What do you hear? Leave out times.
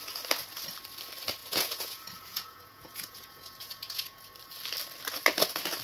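Thin clear plastic bag crinkling and rustling as it is peeled by hand off a ball of semo fufu, in irregular crackles.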